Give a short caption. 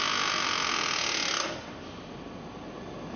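Assembly-line machinery running steadily.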